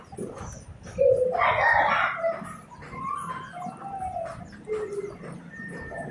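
Birds calling: a louder, longer call about a second in, then several short single notes at different pitches.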